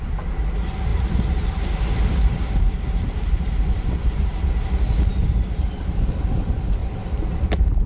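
Wind buffeting the microphone of a camera on a road bicycle moving at speed in a pack, a steady low rumble with tyre noise under it and one sharp click near the end.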